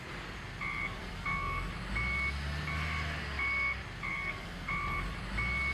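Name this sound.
backup alarm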